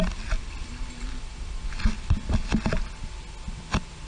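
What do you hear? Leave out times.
Bare feet on a wet pool deck and stepping down into shallow pool water: an irregular series of soft knocks and small splashes.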